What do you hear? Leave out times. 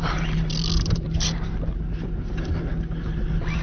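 A small boat's single outboard engine running at a steady pitch.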